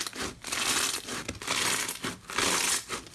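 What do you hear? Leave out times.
Slime being handled, in three parts. First, blue slime is pressed through a metal wire grid, giving runs of crackles and pops after a quiet start. After a cut, pink crunchy bead slime is sliced with a knife and crackles softly.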